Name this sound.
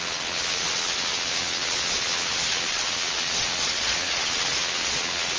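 stream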